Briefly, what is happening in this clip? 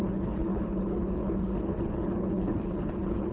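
Steady wind rush over the microphone of a bike-mounted action camera, with road-bike tyre hum on asphalt at racing speed; a steady low hum runs under the rush throughout.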